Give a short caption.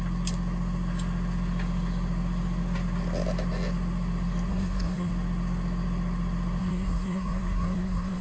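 Box truck engine idling steadily while it warms up, a loud, even low hum heard inside the cab.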